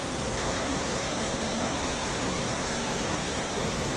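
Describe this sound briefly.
Flood-swollen river running high and muddy over rocks and ledges, a steady rush of white water.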